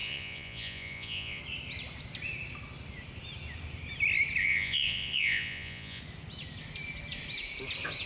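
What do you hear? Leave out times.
Small birds chirping in quick runs of short, high notes, with several louder bouts.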